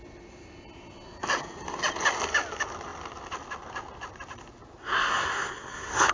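Scraping and rustling handling noise from a camera being moved, with irregular clicks starting about a second in, a longer rustle about four and a half seconds in and a sharp scrape just before the end.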